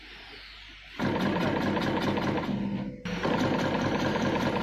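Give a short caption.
Automatic flat-cable cutting, stripping and crimping machine running.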